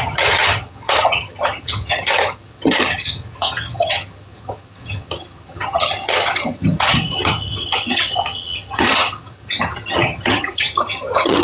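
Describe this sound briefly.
A person eating fried rice and chilli chicken by hand: irregular wet chewing and mouth clicks, with the squish of fingers mixing rice on a steel plate.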